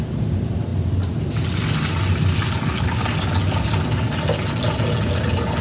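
Sterile water being poured from a bottle into a plastic basin, a steady splashing hiss that begins about one and a half seconds in and continues.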